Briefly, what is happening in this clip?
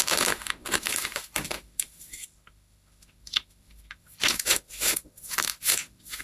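Blue slime squeezed out of a plastic piping bag.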